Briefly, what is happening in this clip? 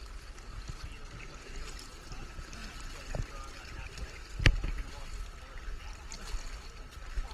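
Pool water lapping and splashing against the gutter right beside the microphone, with swimmers splashing in the lanes.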